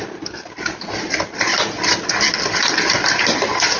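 Silicone spatula stirring a runny mix of eggs, sugar and oil in a mixing bowl: soft, irregular clicks and taps of the spatula against the bowl, sparse in the first second or two, then more frequent.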